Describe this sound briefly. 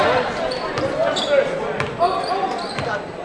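Basketball game sounds in a large, echoing gym: a steady mix of crowd voices and shouts over the thud of the ball being dribbled on the hardwood court.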